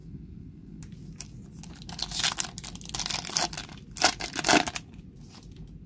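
A foil trading-card pack being torn open, its wrapper ripping and crinkling in a run of irregular rasps, loudest from about one and a half to four and a half seconds in.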